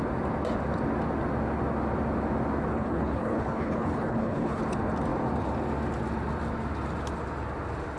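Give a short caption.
Airbus A320 cabin noise in flight.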